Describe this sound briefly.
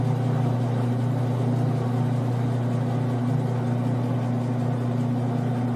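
Grizzly G9972Z bench lathe running at a steady speed while its tool takes a facing cut across a spinning 6061 aluminum disc.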